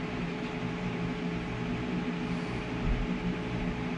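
Steady mechanical hum of a running household appliance, with several low steady tones under an even hiss. A soft low thump about three seconds in.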